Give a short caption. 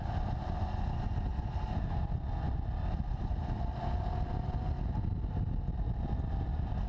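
Motorcycle engine running at a steady road pace, heard from a camera mounted low on the bike, with strong wind rush over the microphone. The engine note drifts gently up and down.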